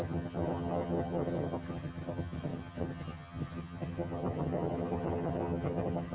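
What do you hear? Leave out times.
Hitachi mini-excavator's diesel engine running under hydraulic load while the boom, arm and bucket are worked and the machine turns, its note rising and falling in swells.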